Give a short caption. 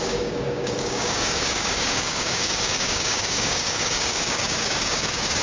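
Panasonic robotic welding torch's arc sizzling steadily as it lays a MIG weld along a steel part, with spatter.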